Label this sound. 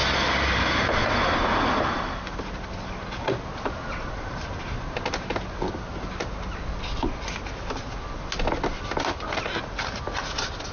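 door trim panel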